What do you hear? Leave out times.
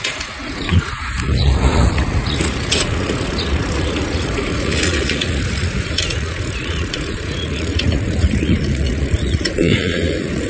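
Bicycle being ridden along a street, giving a steady rolling rumble with scattered clicks and rattles.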